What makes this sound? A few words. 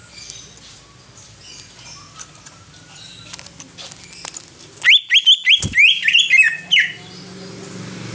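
leafbird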